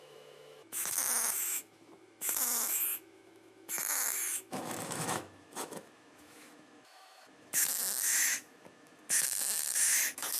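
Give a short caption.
Electric arc welding of a steel tube onto a steel plate: several short bursts of the arc as tack welds.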